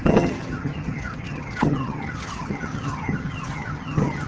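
Car alarms sounding a repeating falling chirp, about three a second, set off by the meteor's air blast wave. A few sharp thumps cut through, the loudest about a quarter second in.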